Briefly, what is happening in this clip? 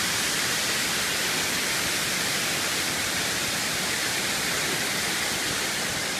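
Waterfall's rushing water.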